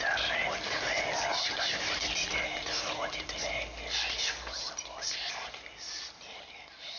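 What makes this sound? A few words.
whisper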